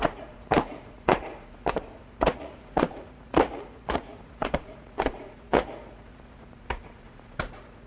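Boots of a squad of soldiers marching in step, a sharp stamp about twice a second. Near the end the stamps space out and stop.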